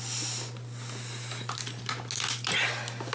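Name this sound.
plastic bottle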